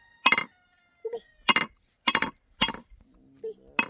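A series of sharp metal clinks, about eight in four seconds, the first ringing on briefly. A few short high cries come in between.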